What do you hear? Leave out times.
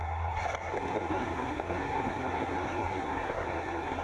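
Submersible dredge pump and suction nozzle running, heard underwater: a steady machine hum and whine with scattered clicks and knocks as sediment is drawn into the nozzle.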